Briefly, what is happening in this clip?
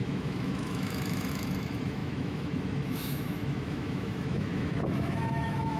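Steady rumble of a passenger train coach running along the rails, heard from inside the carriage.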